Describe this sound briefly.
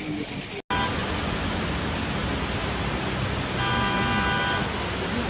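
Steady, even hiss of heavy rain.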